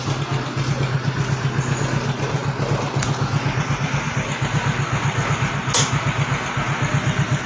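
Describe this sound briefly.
Yamaha Soul GT 110 scooter's single-cylinder engine idling with a steady, even pulsing beat. Several sharp clicks sound over it.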